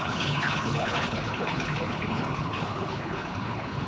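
Water from a fountain pouring steadily over the rim of a round basin and splashing into the pool below.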